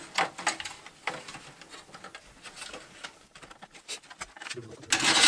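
Computer cables and plastic connectors being handled inside a desktop PC case: scattered small clicks and rustles as a SATA data cable is routed and plugged in, with a louder rustle about five seconds in.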